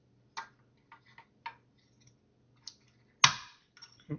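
Scattered small clicks and taps of parts being handled while an M.2 NVMe SSD is fitted into a drive dock, with one louder knock about three and a half seconds in.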